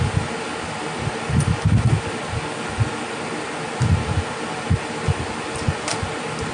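Steady even background hiss with a few soft low bumps and thuds, typical of food and cups being handled at a table during a meal; no speech.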